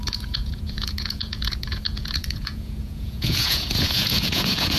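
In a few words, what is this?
aerosol spray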